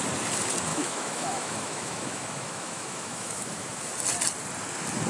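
Wind blowing on the microphone over the steady wash of surf on the beach, with a brief rustle about four seconds in.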